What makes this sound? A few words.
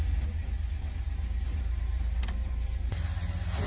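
car engine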